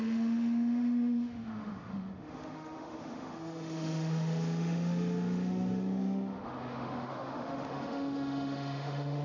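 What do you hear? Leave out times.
Porsche 997 GT2's twin-turbo flat-six through a QuickSilver exhaust, accelerating hard through the gears in several runs. The engine note climbs steadily and drops back at each gear change.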